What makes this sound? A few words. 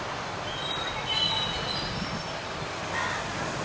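railway ambience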